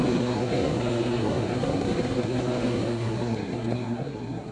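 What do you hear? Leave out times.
1970 Chevelle SS 396's big-block V8 running while the car is driven.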